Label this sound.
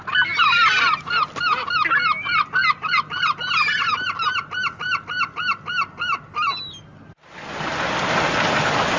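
seagull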